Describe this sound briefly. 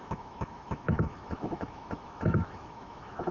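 Computer mouse buttons clicking, a few sharp clicks at irregular intervals, with a faint steady tone underneath.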